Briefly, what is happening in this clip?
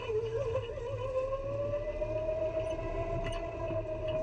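Go-kart running at speed, heard from the driver's seat: a high engine whine over a steady low rumble.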